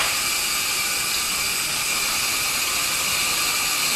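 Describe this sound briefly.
Water hissing steadily through a partly opened supply valve into the whole-house filter housings as the sumps fill and pressurize.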